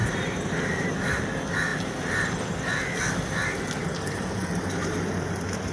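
Crows cawing again and again, about two calls a second, stopping about three and a half seconds in, over a steady low background rumble.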